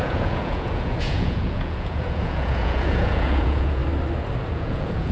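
Street traffic: car engines and tyre noise in a busy city street, with a low rumble that swells about three and a half seconds in and a short high hiss about a second in.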